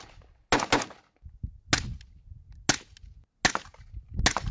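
Semi-automatic rifle fire from short-stroke piston AR-15 rifles: about eight sharp shots in an uneven rhythm, some in quick pairs, each with a short ringing tail.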